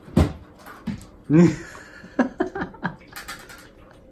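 A sharp knock about half a second in, as a playing cat rears against a plastic bin and drops to the floor, followed by a short human exclamation and a run of light taps and scuffles of the cat's paws on the wooden floor and rug.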